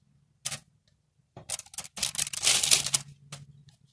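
Parchment paper in a baking tray rustling and crinkling as pieces of butter are set onto it by hand. There are a few light taps, and the rustling is thickest in the middle.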